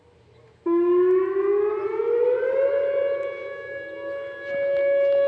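Outdoor warning siren sounding a severe thunderstorm warning: it starts suddenly about half a second in, rises in pitch for about two seconds, then holds a steady loud tone, fading a little and swelling again near the end.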